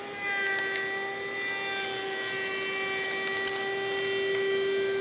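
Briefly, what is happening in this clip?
Router table running with a 1/4-inch beading bit while a 5/8-inch board is fed past it.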